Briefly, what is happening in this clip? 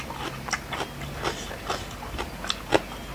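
Close-up chewing and biting of a crisp, spicy lotus-stem salad: many small crunches and wet mouth clicks, irregular and continuous, over a low steady hum.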